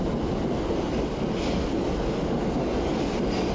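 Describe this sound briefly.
Tokyo Metro 1000 series subway train pulling away from the platform.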